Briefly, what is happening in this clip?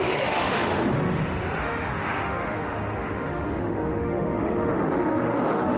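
F-16 fighter jet's engine noise as it flies overhead.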